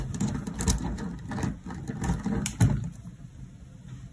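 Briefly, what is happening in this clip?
Plastic beads of a beaded kandi cuff clicking and rattling faintly as hands handle it.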